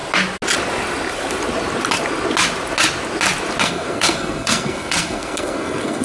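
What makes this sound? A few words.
knocking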